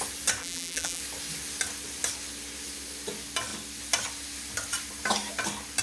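A metal spatula scrapes and knocks irregularly against a wok, a few strokes a second, as water spinach and pork belly with curry paste are tossed in a stir-fry. A steady sizzle of frying runs underneath.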